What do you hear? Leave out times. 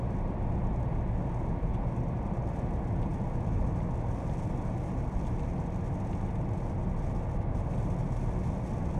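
Cabin sound of a Fiat Toro 2.0 turbodiesel pickup driving at about 57 to 77 km/h: a steady low engine drone with tyre and road noise.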